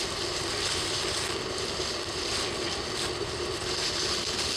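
Dry fallen leaves rustling and crackling under the paws of Havanese puppies running and tussling, with the crackles getting louder and closer together about three and a half seconds in.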